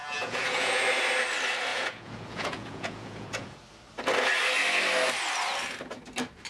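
Power tools cutting old sheet metal off a car body: two bursts of a high-speed cutting tool, each about a second and a half, its high whine dropping as it winds down at the end. Between them is a quieter spell of cutting, and a few sharp metal clinks come near the end.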